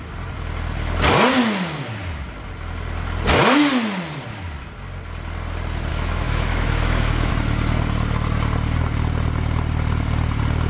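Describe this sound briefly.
Suzuki GSX1300R Hayabusa's inline-four engine revved through a Striker titanium full exhaust.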